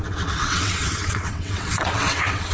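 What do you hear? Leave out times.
A page of a hardcover picture book being turned: quiet paper rustling.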